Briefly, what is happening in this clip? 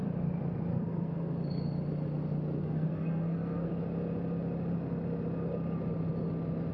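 2007 Vespa LXV 150 scooter's 150cc single-cylinder four-stroke engine running steadily at low road speed, heard from the rider's seat, with tyre and wind noise.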